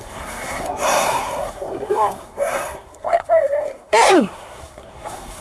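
Scattered short shouts and calls from coaches and players on a football practice field as the players sprint off, the loudest a single falling yell about four seconds in.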